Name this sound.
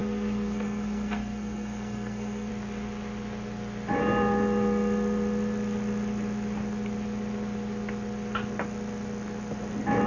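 church bell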